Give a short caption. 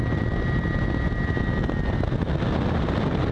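Bay boat running under way: the outboard motor's steady drone mixed with wind buffeting the microphone.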